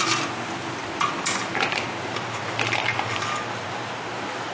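Crisp air-fried pancetta pieces being tipped and scraped out of an air fryer basket into a bowl: scattered clinks and taps of a utensil and the pieces against the basket, in a few short clusters.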